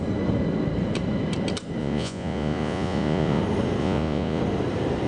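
Steady rumbling noise of a metro station, with a click as the elevator's call button is pressed at the start and a few more sharp clicks about two seconds in.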